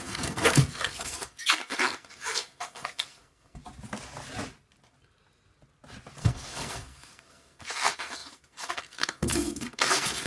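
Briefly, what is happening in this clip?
Styrofoam shipping box scraping and squeaking against the inside of a cardboard carton as it is worked out by hand, with cardboard rustling, in irregular bursts separated by short pauses.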